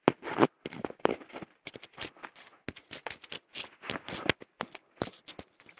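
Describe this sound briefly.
Footsteps crunching over dry leaf litter and twigs on a dirt forest trail.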